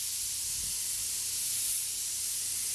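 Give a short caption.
Compressed-air gravity-feed spray gun hissing steadily as it sprays green basecoat onto primed motorcycle fairing panels.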